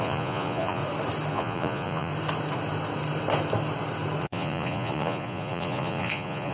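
Onions simmering in liquid in a small saucepan, a soft steady bubbling with faint ticks, as a silicone spatula stirs them. A sharp tap just under three and a half seconds in and a smaller one near the end.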